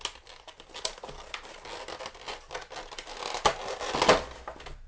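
Clear plastic blister tray of a card box being pressed and handled, crinkling and clicking, with two louder crackles late on.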